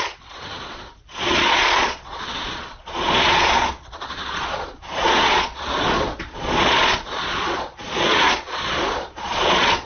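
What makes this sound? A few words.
carpet rake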